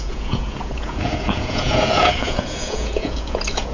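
Tacos being bitten and chewed, with irregular crunching clicks.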